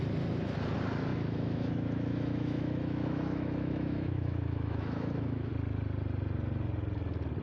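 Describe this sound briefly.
Engine and exhaust of a Honda Forza 300 scooter (single-cylinder four-stroke) under way. The engine pitch falls and rises several times as the throttle is eased off and opened again.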